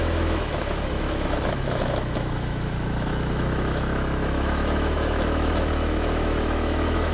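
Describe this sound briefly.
Motor scooter engine running while riding, its pitch rising and falling with the throttle.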